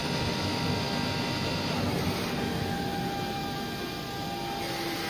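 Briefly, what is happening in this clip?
Woodworking CNC router with a drill block and saw unit running.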